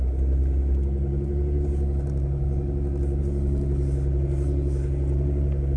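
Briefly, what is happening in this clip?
Jeep Gladiator engine running at low revs while crawling along a dirt trail.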